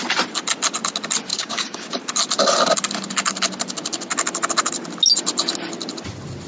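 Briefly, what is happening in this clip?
Hands working on a plastic bucket: scattered scratching and handling sounds.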